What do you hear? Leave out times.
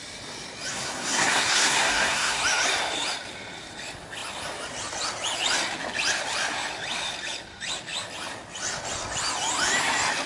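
Brushless-motored RC rally car running on a 3S battery, its electric motor whining up and down in pitch as it accelerates and slides. Its tyres hiss and scrabble over slushy snow and grit.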